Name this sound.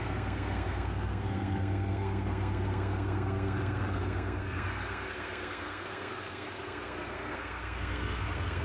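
airship engine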